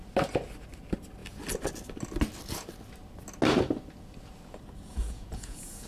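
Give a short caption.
Trading cards and their packaging being handled on a table.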